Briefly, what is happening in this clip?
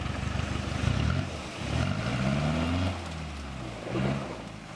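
Land Rover Discovery engine running under heavy load as the vehicle strains in deep mud with its wheels churning.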